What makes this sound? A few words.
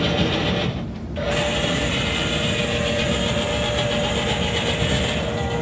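robot motor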